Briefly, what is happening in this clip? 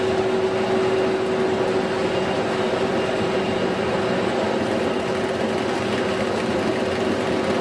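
Lollipop-making machinery running steadily: a continuous mechanical whir.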